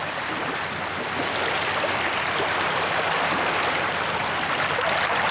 Tubkaek Beach - Close recording of small waves on the beach, in Thailand
During the night at Tubkaek Beach in Thailand, microphone very very close to the waves on the beach.
Recorded by an ORTF Setup Schoeps CCM4x2 in a Cinela Windscreen
Recorder Sound Devices 633
Sound Ref: TH-181019T01
GPS: 8.089738, 98.746327